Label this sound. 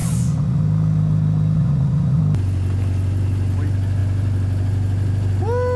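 car engine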